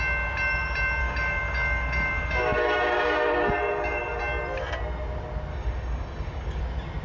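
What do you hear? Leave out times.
Diesel locomotive horn sounding a series of blasts over the low rumble of four light CSX diesel locomotives running in reverse towards a grade crossing; the final blast is the longest, held as the engines reach the crossing.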